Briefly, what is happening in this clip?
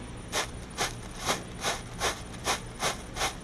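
Camera flash firecracker going off.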